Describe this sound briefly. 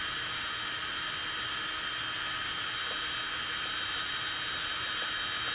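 Electric drill with an 11/64-inch bit running at a steady high speed while drilling out the marked hole points, a constant high whine.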